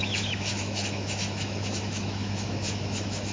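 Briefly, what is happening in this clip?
Brown-headed honeyeater nestlings begging in the nest.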